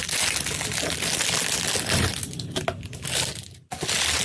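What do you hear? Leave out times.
Thin clear plastic packaging crinkling and tearing as hands pull open and handle bagged items in a cardboard box.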